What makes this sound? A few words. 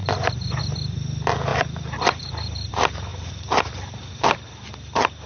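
knife chopping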